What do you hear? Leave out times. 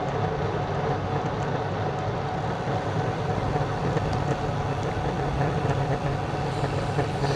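Wind rush and tyre noise on the microphone of a camera mounted on a road bike ridden at about 12–20 mph.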